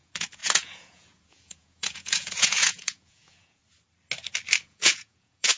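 Handling noise from small craft objects moved close to the microphone: a series of sharp clicks and taps, with a rustling stretch about one and a half seconds in.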